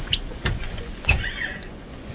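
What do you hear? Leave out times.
Irregular knocks and clicks of fishing gear being handled aboard a small boat.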